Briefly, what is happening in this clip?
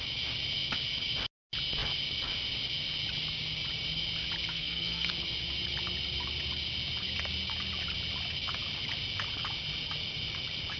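A steady, shrill chorus of night insects, with small scattered splashes and drips as white-tailed deer wade in the shallow creek.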